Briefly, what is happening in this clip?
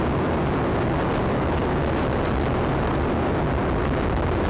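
Steady road and engine noise inside a moving car, picked up by a dashcam microphone: an even hiss with no distinct tones.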